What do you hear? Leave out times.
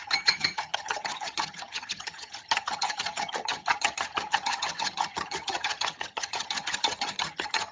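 Wire balloon whisk beating eggs in a ceramic bowl, its wires ticking against the bowl in a rapid, even rhythm without a break.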